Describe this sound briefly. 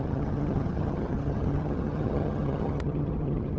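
Steady wind rush on the helmet microphone over the running of a QJMotor motorcycle on the move.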